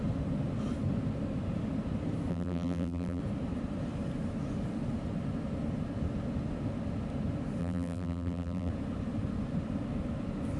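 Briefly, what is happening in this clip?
Double-stack intermodal container cars of a CSX freight train rolling past: a steady low rumble of wheels on the rails, with a few faint clicks now and then.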